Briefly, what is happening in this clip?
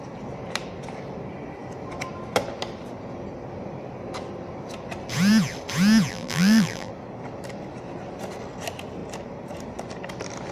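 Cardboard retail box of a power bank being handled and opened: scattered light clicks and taps of the card and its tab.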